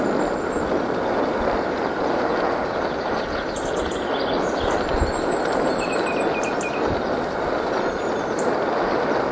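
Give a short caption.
Mountain bike rolling along a dirt forest trail: a steady rushing rumble of tyres on the ground and the ride.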